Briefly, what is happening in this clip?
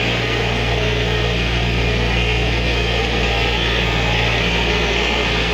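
Diesel engine of a Plasser 09-32 CSM track tamping machine running steadily as the machine rolls slowly past, a loud, even drone with a deep hum.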